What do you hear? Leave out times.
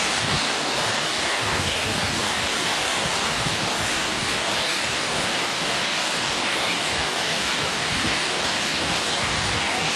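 Steady rush of a waterfall, water cascading over rocks.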